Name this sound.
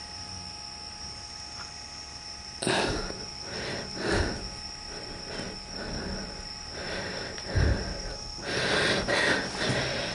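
footsteps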